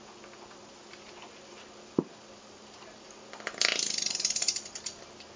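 Handheld spice grinder being twisted over a bowl, giving a fast run of ratcheting clicks for about a second and a half. One sharp knock comes before the grinding and another after it.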